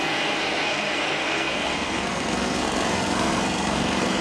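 Small lawnmower engine running steadily on methane gas instead of petrol, under load as it drives a rapeseed press through belts and pulleys, with a steady high whine over the engine note.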